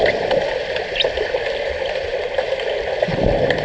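Underwater sound in a swimming pool during an underwater hockey game: a steady watery hiss with a few faint clicks, and a low thud about three and a half seconds in.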